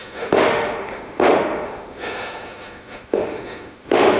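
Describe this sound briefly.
Feet landing on a rubber gym floor during squats with forward kicks.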